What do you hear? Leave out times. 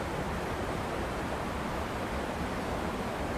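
Steady rush of a waterfall and its river: a loud, even hiss of moving water with no let-up.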